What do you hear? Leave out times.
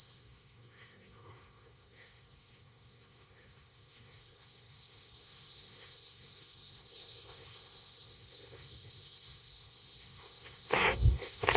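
Steady, high-pitched chorus of forest insects.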